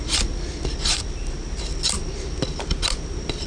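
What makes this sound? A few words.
sugarcane peeling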